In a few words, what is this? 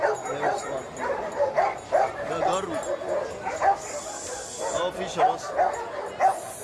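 dog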